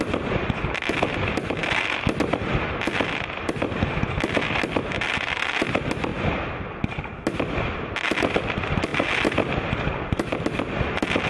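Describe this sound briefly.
Multi-shot fireworks cake firing a rapid, continuous string of launches and bursts.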